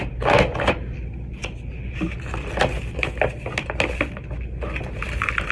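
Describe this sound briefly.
Baking soda being poured from its package into a measuring cup.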